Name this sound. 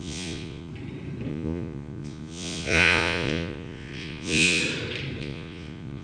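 breathing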